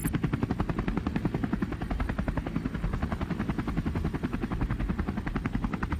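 Rapid, even low thudding that keeps up steadily without a break, like a rotor beating.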